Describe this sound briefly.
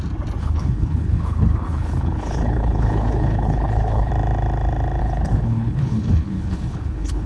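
Steady low rumble of a car heard from inside its cabin while stopped.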